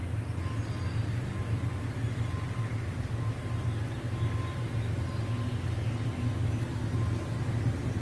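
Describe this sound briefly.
A distant diesel freight locomotive running steadily, a low rumble throughout.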